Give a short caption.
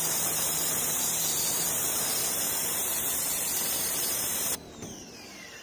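Sun Joe electric pressure washer spraying soapy water through a foam cannon, a loud steady hiss over the pump motor's hum.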